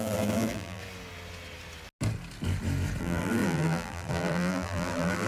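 Dirt bike engine revving loudly as it passes close by, then dropping away. After a sudden cut, a dirt bike revs up several times at a distance.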